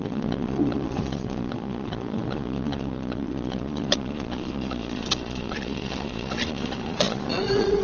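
Steady road and engine noise heard inside a moving car's cabin as it slows and turns in, with a few sharp clicks in the second half and a short pitched tone near the end.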